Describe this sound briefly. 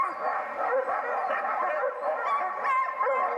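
A chorus of many sled dogs barking, yipping and howling in excitement. It starts abruptly and runs dense and loud.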